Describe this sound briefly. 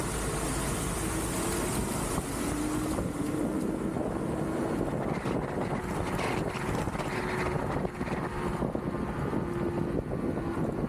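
Onvo RX7 electric scooter riding.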